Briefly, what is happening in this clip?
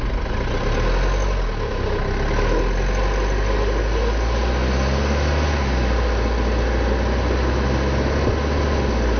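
Infiniti Q50 wheel running in its wheel well at driving speed: a steady, loud rumble of tyre and road noise with a faint steady hum above it, the wheel noise in question.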